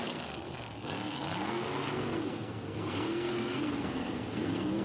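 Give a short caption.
Lifted mud-bog truck's engine revving hard over and over, its pitch sweeping up and dropping back again and again as it is driven through the mud pit.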